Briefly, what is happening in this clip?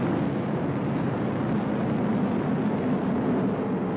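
Atlas V rocket's RD-180 main engine and two solid rocket boosters firing during the climb just after liftoff: a steady, deep rumble of exhaust noise.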